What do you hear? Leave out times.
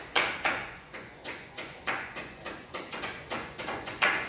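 Plasterers' hand tools, a trowel and a wooden float, scraping and tapping against fresh render on a concrete wall.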